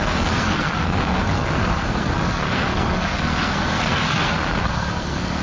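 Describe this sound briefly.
Motocross dirt bike engine running steadily, heard dull and low.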